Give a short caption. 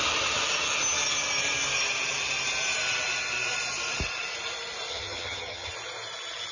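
Cordless angle grinder spinning up and cutting a V-notch into square steel tubing. It runs as a steady high whine whose pitch slowly falls as it cuts.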